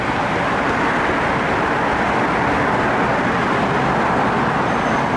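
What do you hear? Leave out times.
Road traffic rushing past.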